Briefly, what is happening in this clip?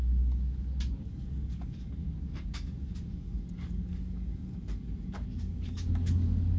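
Airbus A319 cabin noise while taxiing.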